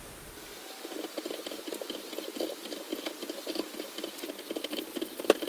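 Hand tap being turned with a tap wrench, cutting threads into an aluminium block held in a bench vise. It makes faint, rapid, irregular clicking and creaking that starts about half a second in, with one sharper click near the end.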